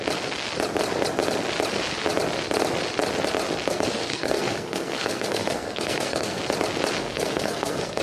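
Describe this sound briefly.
Fireworks display: shells bursting in a dense, unbroken barrage of rapid pops and bangs.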